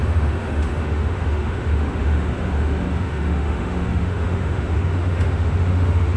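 A steady low mechanical hum, even in pitch throughout.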